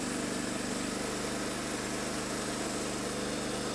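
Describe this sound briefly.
Gas engine of a Woodland Mills HM126 portable band sawmill running at a low, steady speed.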